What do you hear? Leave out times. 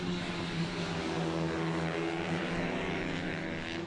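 A pack of small racing motorcycles at high revs on track, engine pitch climbing through the gears and dropping on each shift as several bikes pass. The sound changes abruptly a few times.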